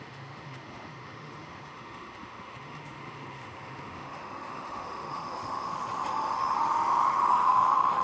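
A model train running along the layout track, a steady whirring with light clicking of the wheels on the rails, growing louder as the coaches roll close and peaking about seven seconds in.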